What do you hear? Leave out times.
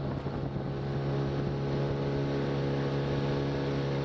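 Yamaha outboard motor running at a steady cruising speed, its hum holding one pitch, under the rush of wind and water from a boat underway.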